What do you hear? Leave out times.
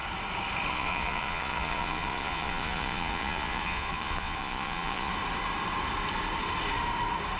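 Onboard sound of a rental go-kart driven at racing pace.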